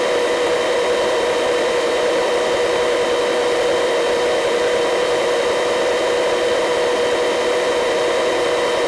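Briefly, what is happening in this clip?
Helicopter in flight, heard on board: loud, steady engine and rotor noise with several unchanging high tones running through it.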